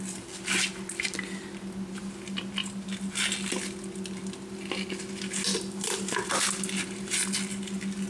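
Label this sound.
plastic housing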